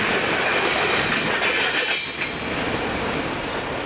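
Wheels of an empty covered-hopper freight train clattering over the rail joints as the last cars roll away, with a faint wheel squeal. About two seconds in, the clatter drops off to a quieter, steady rolling rumble as the train recedes.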